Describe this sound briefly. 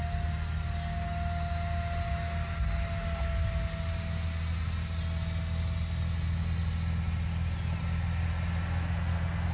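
The 50 mm electric ducted fan of a radio-controlled foam flying wing in flight, a steady whine whose pitch wavers as the throttle and distance change.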